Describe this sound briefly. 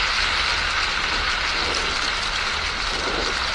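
Wind gusting across a phone microphone, with a low rumble, while dry leaves rustle and skitter across asphalt.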